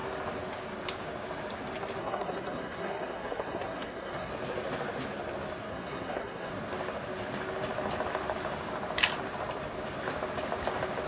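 Gresley V2 steam locomotive 'Green Arrow' approaching with its train: a steady running noise with two low steady tones. A few sharp clicks come through it, the loudest about eight and a half seconds in.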